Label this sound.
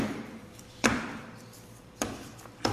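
table knock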